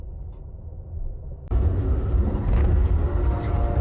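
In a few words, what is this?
train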